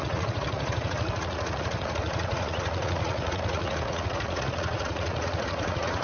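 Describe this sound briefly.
Two-cylinder John Deere diesel tractor engines running steadily at low speed with a rapid, even knocking beat.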